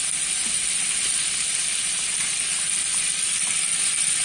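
A pat of butter sizzling as it melts in a hot pot: a steady frying hiss with a few faint crackles.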